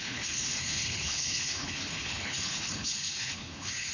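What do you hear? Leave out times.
Double-stack intermodal container well cars rolling past: a steady low rumble of steel wheels on rail, with high-pitched wheel squeal coming and going.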